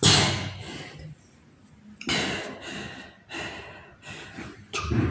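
A man breathing hard and out of breath from exercise: four loud, gasping breaths a second or so apart, the first the loudest.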